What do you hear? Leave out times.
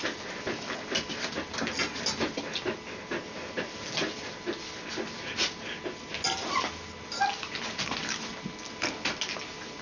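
Three-week-old Border Collie puppies scrabbling about on a fleece mat and newspaper.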